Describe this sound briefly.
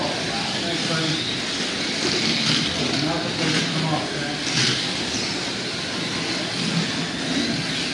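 Trans Am-class slot cars racing on a multi-lane track.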